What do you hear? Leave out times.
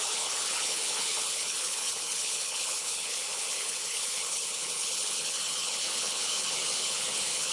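Band sawmill running and slicing lengthwise through a fresh-cut teak log: a loud, steady whirr of the blade and its drive.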